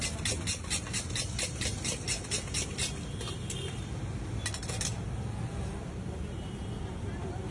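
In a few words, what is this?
spoon and bowl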